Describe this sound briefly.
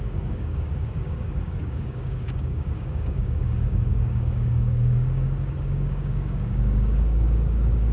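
Inside a moving car: steady low engine and road rumble as it drives on a wet, slushy road, with the engine's hum swelling a few times.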